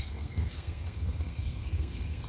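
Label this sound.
animal calls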